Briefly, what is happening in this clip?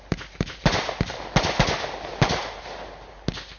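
A Lesli Dezemberfest 512-shot, 20 mm compound firework firing in rapid succession: dense runs of sharp bangs and pops, with brief lulls between the clusters.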